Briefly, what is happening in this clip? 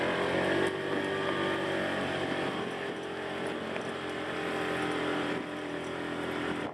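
Small motorbike engine running, its pitch rising and falling with the throttle.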